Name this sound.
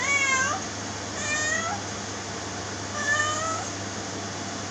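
cat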